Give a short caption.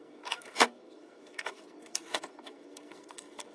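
Irregular metallic clicks and clinks of a socket ratchet and loose bolts being worked inside a car door's sheet-metal shell as the window glass is unbolted from its regulator. The clicks come in clusters.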